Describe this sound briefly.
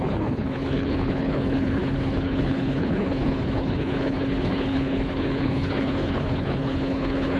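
Motorboat engine running at a steady speed, a constant hum with one strong unchanging tone, over the rush of water past the hull.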